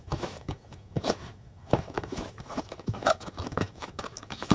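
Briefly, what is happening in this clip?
Packaging being handled while a stand mixer is unboxed: scattered knocks and scrapes of cardboard and styrofoam packing.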